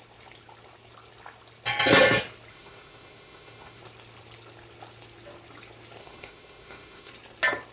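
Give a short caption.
A pot of chicken and potatoes simmering in broth, a steady bubbling hiss.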